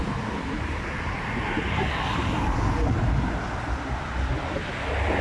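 Road traffic: cars driving past, with the rush of one going by about one and a half to two and a half seconds in and a low engine rumble building near the end.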